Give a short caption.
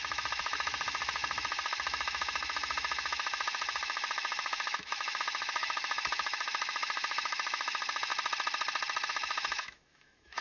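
Airsoft support machine gun firing long full-auto bursts, a fast even rattle.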